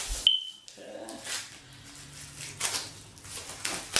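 Clear plastic album wrapping crinkling and rustling as it is pulled off and handled, in scattered crackles. About half a second in comes a short high whine that falls slightly.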